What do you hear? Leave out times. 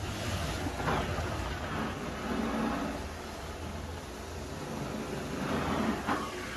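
Carpet extraction wand running with steady suction.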